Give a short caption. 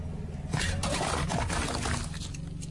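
A car's tyre rolling slowly over drink cartons and aluminium drink cans on asphalt, crushing them in several short bursts of crunching and crackling.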